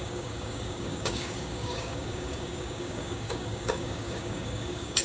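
Metal slotted ladle clinking against a stainless saucepan while scooping boiled pig stomach pieces out into a bowl: a few light clinks, the sharpest near the end, over a steady background hum.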